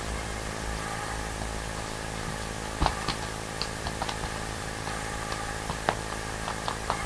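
A cat batting at a toy goldfish on a string across a woven carpet: scattered light taps and scratches of paw and toy, the loudest about two and a half seconds in and again about five and a half seconds in, over a steady low hum.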